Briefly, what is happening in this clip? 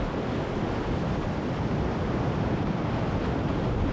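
Whitewater of a river rapid rushing steadily, with wind buffeting the microphone.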